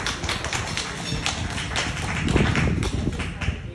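Applause from a small audience: many hands clapping in an irregular patter of sharp claps that thins out near the end.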